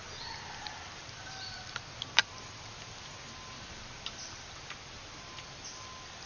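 Metal ladle scooping through a bowl of dessert with shaved ice, giving a few light clicks and one sharper knock about two and a half seconds in.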